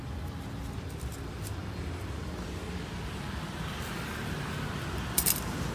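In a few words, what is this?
engine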